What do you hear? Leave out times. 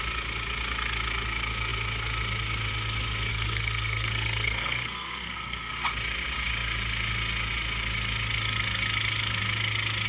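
Distant Honda HS1132 track-drive snowblower engine running steadily while throwing snow.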